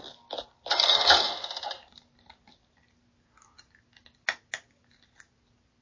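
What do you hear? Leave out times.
Chewing and crunching close to the microphone.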